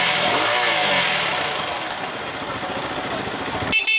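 Kanuni Phantom 180 motorcycle engine running, revved up and back down once in the first second, then running steadily. A click and a short high-pitched beep come right at the end.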